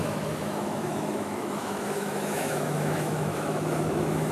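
Steady drone of a boat engine running on the water, over a hiss of wind and water spray.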